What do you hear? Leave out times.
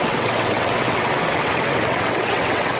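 Shallow river flowing fast over stones, a steady rush and burble of water heard from right at the water's surface.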